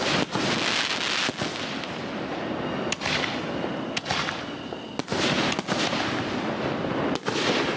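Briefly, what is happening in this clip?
Consumer fireworks going off in a dense, continuous barrage.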